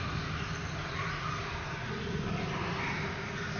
Rosselange, France - Remoteness in the mine
Feeling the remoteness in the underground mine. We are far from everything and deeply underground. Water is falling in the tunnel in a distant and melancholic constant rain.